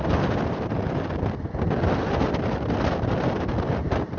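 Wind buffeting the microphone held out of the 17644 Circar Express passenger coach running at high speed, over the steady rumble of its wheels on the rails.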